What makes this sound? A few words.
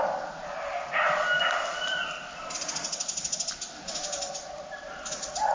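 hounds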